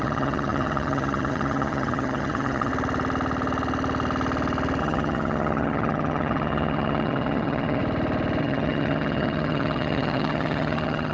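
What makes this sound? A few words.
boat engine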